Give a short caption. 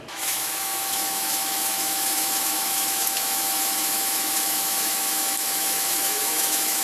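Knuth StarChip 450 CNC lathe turning a metal workpiece under high-pressure coolant.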